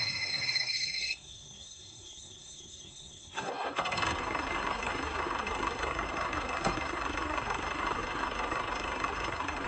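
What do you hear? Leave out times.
Tractor engine running steadily at a low idle.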